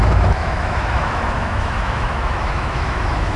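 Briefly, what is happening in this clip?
Steady hiss of lawn sprinklers spraying across a canal bank.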